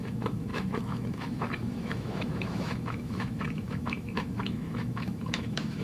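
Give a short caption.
Close-up chewing of a vegan sushi roll.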